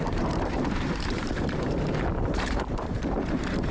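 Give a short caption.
Mountain bike riding downhill on a dirt trail.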